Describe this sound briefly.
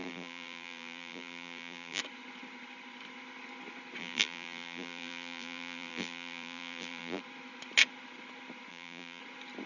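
Scattered light clicks and taps of small wooden stick pieces and a wooden mousetrap being handled and fitted together on a tabletop, over a steady background hum.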